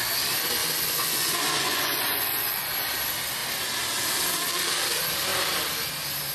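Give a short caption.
Small home-built 450-size quadcopter's electric motors and propellers buzzing in flight, the pitch wavering up and down as the throttle changes.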